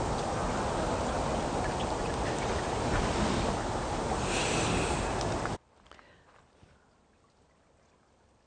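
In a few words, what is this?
noise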